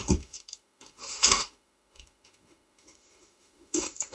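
Knife blade slitting the packing tape along a cardboard box's seam: short scratchy strokes at the start, about one and a half seconds in, and near the end, with light rubbing and tapping on the cardboard between.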